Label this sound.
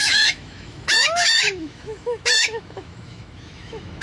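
parakeet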